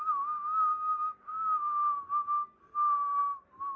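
A person whistling a steady high note in four short phrases with brief breaks, the pitch wavering slightly.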